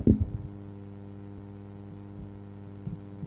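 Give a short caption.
Steady electrical mains hum.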